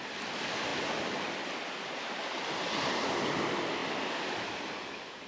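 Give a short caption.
Sea surf breaking on a sandy beach.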